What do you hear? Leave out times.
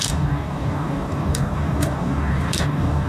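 Hands handling cardstock and small pieces on a craft mat: scattered light clicks and taps, about a dozen, over a steady low hum.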